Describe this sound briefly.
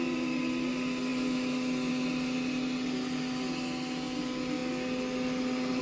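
Deebot robot vacuum running on carpet.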